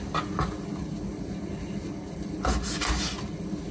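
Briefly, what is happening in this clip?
Small kitchen knife cutting limes into wedges on a plastic cutting board: faint taps and clicks as the blade goes through the fruit and meets the board, in three short clusters, with soft rubbing as the limes are handled.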